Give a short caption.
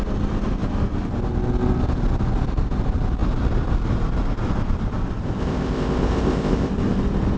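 Motorcycle engine at a steady highway cruise, heard from the rider's seat. A strong low wind rumble sits over it, with the engine pitch holding nearly steady and shifting only slightly.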